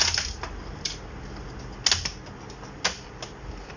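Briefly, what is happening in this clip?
Irregular clicks, taps and short metallic rattles of a screwdriver and small parts being worked on the sheet-metal chassis of an opened all-in-one computer.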